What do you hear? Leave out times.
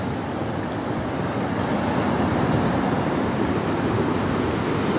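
Sea surf breaking and washing up a sandy beach.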